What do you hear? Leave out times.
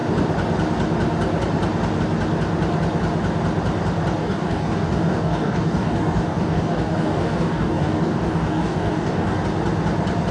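Canadian Pacific 9375, a GE ES44AC diesel-electric locomotive, idling with a loud, steady low rumble and pulse.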